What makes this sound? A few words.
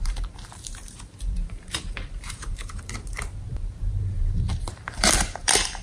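slime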